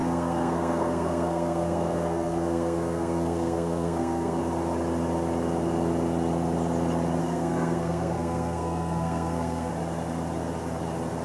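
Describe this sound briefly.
An engine running steadily with a constant hum.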